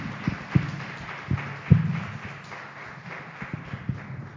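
An audience applauding, many people clapping at once, the applause thinning out over the last couple of seconds.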